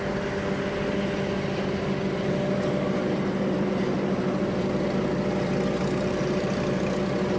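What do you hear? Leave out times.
Farm tractor engine running steadily under working load during silage making.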